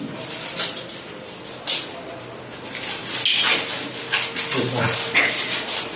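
Small metal pooja items set down on a tiled floor: a few soft taps, then one sharp metallic clink about three and a half seconds in with a brief ring.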